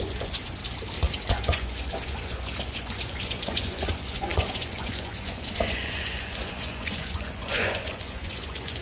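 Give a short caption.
Rain pattering and dripping onto wet pavement and puddles, with a few dull thumps and splashes as a dog plays with a soccer ball.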